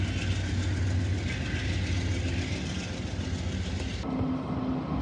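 CTrail GE P40DC diesel locomotive running under power as its train moves away, a steady engine drone under wheel and rail noise. About four seconds in, the sound cuts abruptly to another diesel locomotive, an Amtrak locomotive, with a steady low hum.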